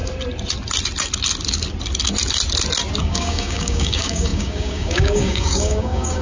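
Sharp plastic clicks and snaps from a football-shaped plastic candy-dispenser toy being twisted and pulled apart by hand, in a quick cluster about half a second in and another about two seconds in, with a few single clicks near the end.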